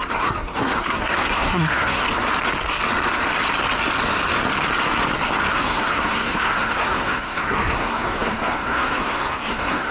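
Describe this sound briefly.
Yeti mountain bike ridden over snow and mud: a steady rushing noise of the tyres rolling and the bike moving over the trail.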